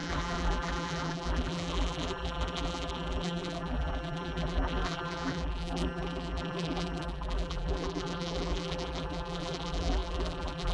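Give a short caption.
Steady wind noise rushing over a helmet-mounted action camera's microphone during a skydive descent, swelling briefly now and then.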